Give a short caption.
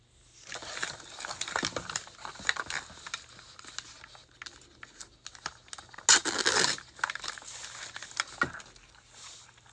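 Thin plastic wrapping crinkling and tearing as a Mini Brands toy capsule and its wrapped miniatures are peeled open by hand.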